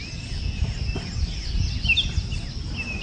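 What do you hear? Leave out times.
Outdoor ambience of small birds chirping, many short chirps repeating throughout, over a low rumble.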